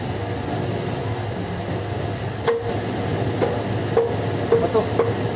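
A run of sharp metallic knocks, each with a short ringing note, as a metal printing-press part is handled and tapped during cleaning. The knocks start about halfway through and come faster near the end, over the steady hum of the pressroom's machinery and ventilation.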